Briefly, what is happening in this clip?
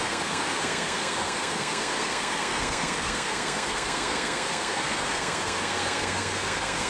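Creek water flowing: a steady, even rush of moving water.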